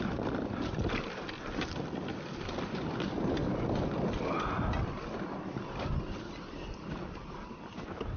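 Trail-riding noise from a bike on rough dirt single track: tyres rolling over dirt and ruts, brush brushing past and the bike rattling. Two sharp knocks come about a half and one and a half seconds in.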